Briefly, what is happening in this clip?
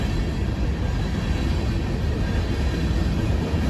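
Freight train of loaded covered hopper cars rolling past.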